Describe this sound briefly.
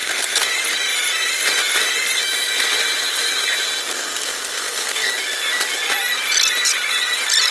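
Small electric car driving on a snowy road, heard from inside the cabin: a steady high-pitched whine with squealing tones.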